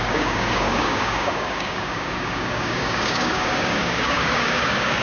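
Steady motor-vehicle noise: a low, even engine hum under a constant hiss, unchanging throughout.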